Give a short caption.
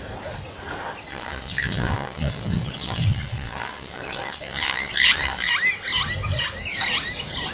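Rhinoceros at the water's edge with its head down, making low, irregular sounds now and then.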